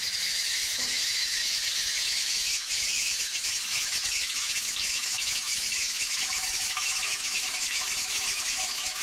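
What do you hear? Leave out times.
Steady rush of water with a fine flickering texture.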